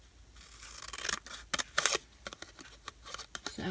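Scissors cutting through thin cardboard packaging in a series of snips.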